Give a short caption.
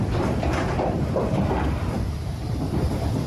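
Repeated clanks and knocks over a steady low rumble.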